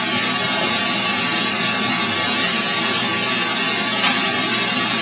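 Steady rushing hiss of a bloomery iron-smelting furnace under forced air blast, the blower and fire running without a break.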